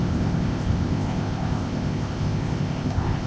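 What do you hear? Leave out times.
Steady low drone and rumble of a Caltrain train, heard from inside a passenger car as it moves slowly past the station.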